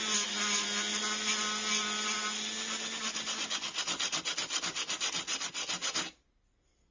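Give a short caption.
Flexible-shaft rotary tool spinning a wire brush wheel against a small metal doorbell part to clean and polish it: a steady motor hum under a loud brushing hiss.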